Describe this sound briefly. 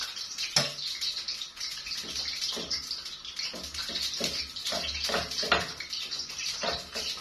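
A knife cutting sausages on a wooden chopping board, with scattered sharp knocks on the board.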